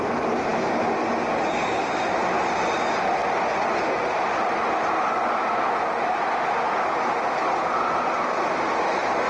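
Docklands Light Railway P86 light-rail car running at speed on elevated track, a steady running noise of wheels and train heard from inside the front of the car.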